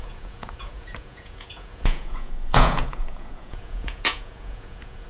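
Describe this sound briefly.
Small sharp metal clicks and taps, about six spread out, from handling and opening a vintage wristwatch case with a tool.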